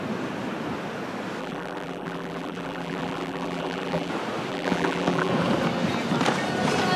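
Breaking surf and choppy inlet waves, with wind buffeting the microphone. The rush grows louder and rougher about five seconds in.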